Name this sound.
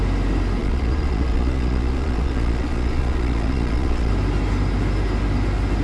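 truck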